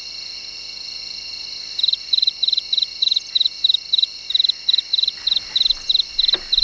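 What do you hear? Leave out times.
Crickets chirping.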